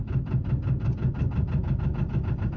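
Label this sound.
diesel engine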